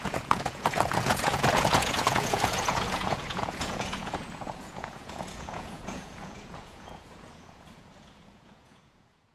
Kohlscheid / Würselen Wurmtal
four-in-hands marathon competition CHIO Aachen